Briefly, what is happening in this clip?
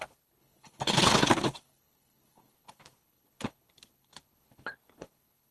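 Knife chopping into the husk of a green coconut on a plastic cutting board: a series of sharp chops and thuds.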